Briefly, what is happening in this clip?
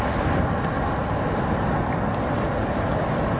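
Steady low rumble of a tugboat's diesel engines running.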